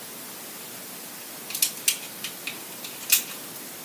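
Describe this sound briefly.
Small sharp clicks from a pellet gun being handled and loaded.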